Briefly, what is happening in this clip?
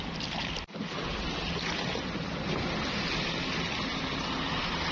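Long-tail boat motor running steadily, its shaft-mounted propeller churning the river water, with wind on the microphone.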